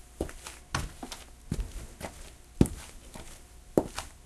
Walking on slightly crunchy road